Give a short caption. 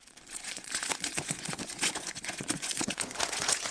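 Clear plastic sleeves crinkling as packaged magnetic bookmarks and bagged phone cases are handled, shuffled and stacked.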